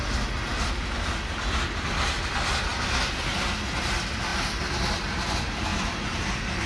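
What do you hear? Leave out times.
Freight train of coal cars rolling past: a steady low rumble of steel wheels on rail.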